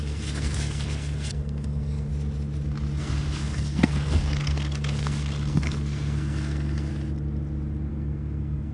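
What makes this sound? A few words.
wind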